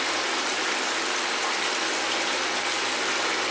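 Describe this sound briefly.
Mutton curry gravy simmering uncovered in a steel pan on a low flame: a steady bubbling hiss.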